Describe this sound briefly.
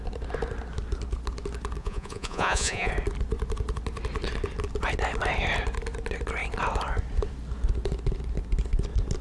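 Fast fingertip and fingernail tapping on small hand-held containers close to the microphone: a quick, continuous patter of light clicks, with louder scratchy or whispered patches now and then.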